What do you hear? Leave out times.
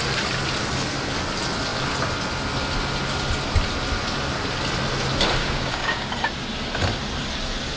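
Chicken pieces deep-frying in a wok of hot oil over a gas burner: a steady sizzle, with scattered light clinks of kitchen utensils.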